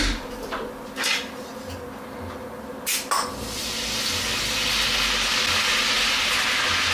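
A few clinks and knocks of the bottle and pan, then pilsner beer poured from the bottle into a hot frying pan hisses and sizzles, swelling about four seconds in and holding steady.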